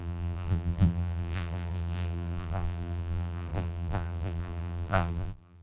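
Hands handling and laying cut rounds of puff pastry on a marble worktop, with a string of light taps and a couple of sharper knocks, over a steady low hum that cuts off suddenly near the end.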